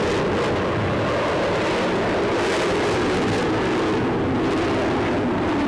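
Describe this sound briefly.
Fighter jet's engine noise during a low display pass, loud enough to overload the recording, with a dense rumble that slowly falls in pitch.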